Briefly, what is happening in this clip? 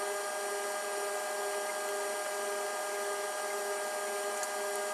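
Steady electrical hum made of several unchanging tones, with a few faint, scattered clicks and taps as small laptop parts are handled and fitted.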